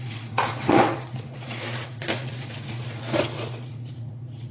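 Handling noise as a camera is picked up and repositioned: a few knocks and rubs, the loudest a sharp knock about a second in, over a steady low hum.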